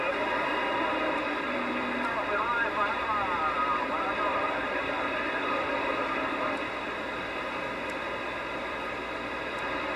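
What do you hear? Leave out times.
Galaxy DX2547 AM/SSB CB base station receiving through its speaker: steady static hiss with faint, garbled distant voices and warbling signals coming and going as the channels are stepped through.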